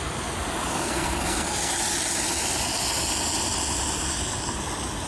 Sound effects > Vehicles
car rain 01
A recording of a car passing by on Insinöörinkatu 30 in the Hervanta area of Tampere. It was collected on November 7th in the afternoon using iPhone 11. There was light rain and the ground was slightly wet. The sound includes the car engine and the noise from the tires on the wet road.
car, engine, rain, vehicle